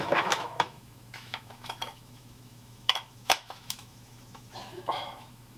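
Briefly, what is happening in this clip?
Crinkling and rustling of camera packaging handled by hand: cardboard box flaps, plastic bags and bubble wrap, in an uneven run of crackles and taps.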